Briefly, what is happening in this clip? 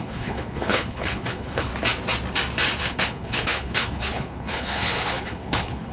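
Gift-wrapping paper rustling and crinkling as it is handled and unrolled.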